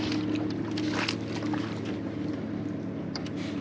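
Steady hum of a boat's electric trolling motor holding the boat over the fish, with a few short scuffling noises in the first second and a half as a crappie is reeled in and lifted aboard.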